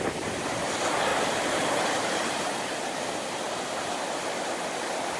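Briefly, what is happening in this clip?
Ocean surf: waves breaking and washing up a sandy beach in a continuous wash that swells and eases, with wind buffeting the microphone at times.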